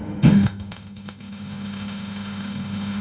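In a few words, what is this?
petrol engine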